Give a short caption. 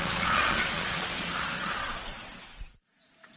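Countryside ambience.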